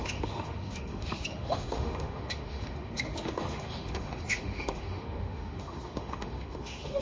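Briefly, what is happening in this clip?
Tennis balls being struck and bounced, heard as sharp knocks at irregular intervals with a few short high squeaks, over a steady low rumble.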